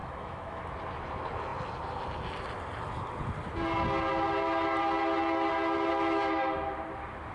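EMD SD60 diesel locomotive approaching with its engine running, then its air horn sounds one long chord-like blast of about three seconds, starting about three and a half seconds in.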